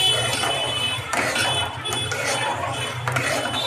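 A steel ladle stirring thin soup in a metal pot: liquid swirling and sloshing. A light metallic ring comes from the pot in the first second and again near the end, over a steady low hum.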